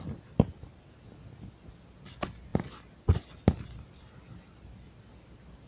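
Six sharp clicks and taps in the first four seconds, then none.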